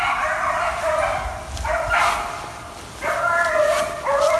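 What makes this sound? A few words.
dog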